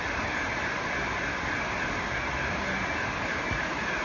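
Steady rushing of floodwater running through a flooded town street.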